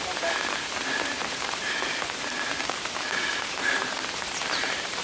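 Steady hiss of light rain falling, with a few scattered light knocks of footsteps on metal-framed stairs.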